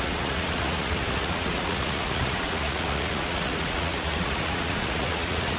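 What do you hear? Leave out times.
Small river waterfall: water rushing steadily over a low rock ledge and through the rapids below it.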